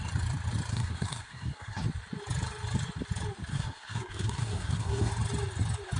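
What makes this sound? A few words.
tractor engine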